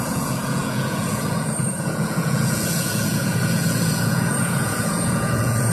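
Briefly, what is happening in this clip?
Embraer E175's GE CF34 turbofan starting during pushback.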